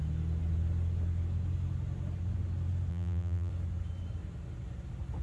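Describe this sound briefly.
Engine of an open jeep running under way, heard from on board.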